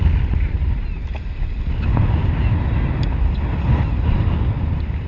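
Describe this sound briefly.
Wind and water noise around a small open boat on the ocean: an uneven low rumble with a few faint clicks.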